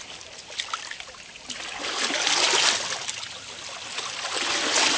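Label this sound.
sea waves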